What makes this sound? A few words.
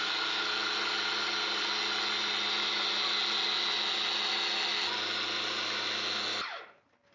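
grain grinder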